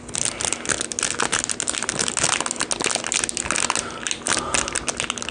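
Clear plastic card wrapper crinkling with many quick, irregular crackles as gloved fingers pry it open and pull it apart.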